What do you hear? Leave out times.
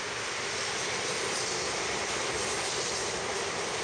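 Electric train on the Meitetsu Nagoya Main Line passing along the elevated concrete viaduct.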